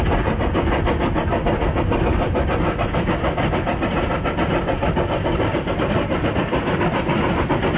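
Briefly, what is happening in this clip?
Steam locomotive hauling a freight train, its exhaust beating steadily and growing louder as it approaches.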